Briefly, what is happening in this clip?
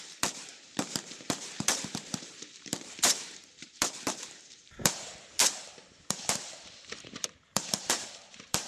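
Many rifles firing at once.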